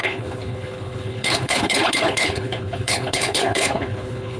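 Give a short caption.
Metal spoon clinking and scraping against a bowl and the kadai rim as fried paneer cubes are tipped into thick masala gravy, in two flurries of quick clinks, over a steady low hum.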